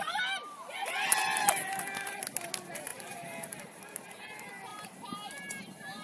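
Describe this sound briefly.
Several voices of players and sideline teammates shouting calls across an open field, overlapping.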